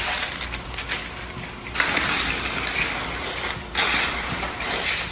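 Come-along concrete rake dragging and pushing wet concrete, a gritty wet scraping in strokes, the two longest starting about two and four seconds in.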